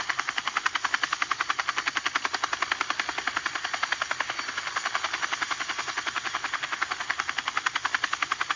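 Toy helicopter running with its rotors spinning, making a steady rapid chopping of about ten pulses a second.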